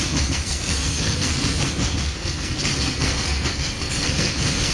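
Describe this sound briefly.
Freight train's covered hopper cars rolling past close by: a steady, loud rumble and clatter of steel wheels on the rails.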